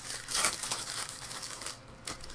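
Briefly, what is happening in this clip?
Foil wrappers of 2018 Topps Chrome trading card packs crinkling and tearing open in the hands, with cards slid and shuffled between them, in an irregular run of rustling bursts.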